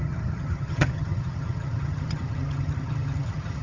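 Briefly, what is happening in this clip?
Harley-Davidson Road King motorcycle at highway speed, its engine and the wind loud on the bike-mounted microphone.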